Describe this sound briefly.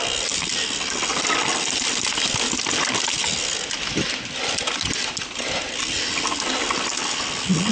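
Mountain bike riding over a dirt and leaf-covered trail.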